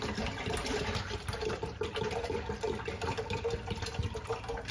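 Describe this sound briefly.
Soy milk pouring from a plastic gallon jug into a large stainless steel stockpot, a steady splashing, gurgling stream with many small irregular glugs.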